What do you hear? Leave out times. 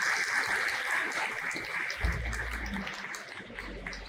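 An audience applauding, the clapping slowly dying away.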